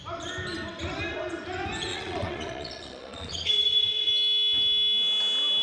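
A basketball game buzzer sounds one long steady blast, starting about three and a half seconds in and holding for nearly three seconds. Before it come players' shouts and a basketball bouncing on the court floor.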